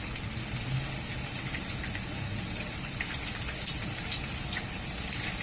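Light rain falling: a faint steady hiss with single drops ticking louder here and there.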